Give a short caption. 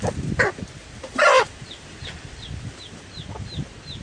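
A native mother hen clucking a few times, with her newly hatched chicks giving short, high, falling peeps in a run between the clucks.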